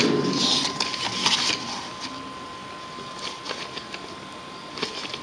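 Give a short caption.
Handling noise in a small room.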